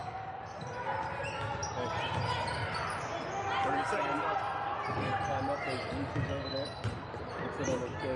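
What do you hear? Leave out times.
A basketball dribbled and bouncing on a hardwood gym floor, with overlapping voices of players and spectators in the gymnasium.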